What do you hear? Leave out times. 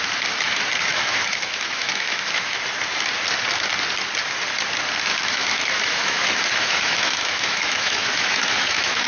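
HO-scale model freight cars rolling past on the track, their small wheels making a steady rattling hiss full of fine clicks.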